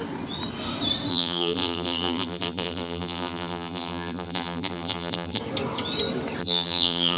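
Small birds chirping in short, wavering phrases, twice, with a run of faint ticks in between over a steady low background.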